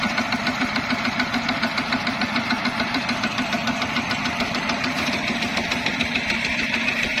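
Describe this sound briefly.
Single-cylinder diesel engine of a two-wheel walking tractor running steadily at idle, with an even chugging pulse.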